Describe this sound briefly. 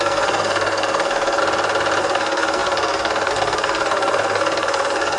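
Super 8 film projector running: a steady, unchanging mechanical whirr with a constant hum, as the silent film is played back for transfer.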